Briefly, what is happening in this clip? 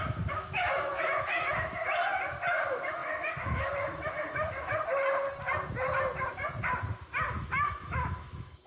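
A pack of rabbit-hunting dogs baying and barking on the trail of a running swamp rabbit.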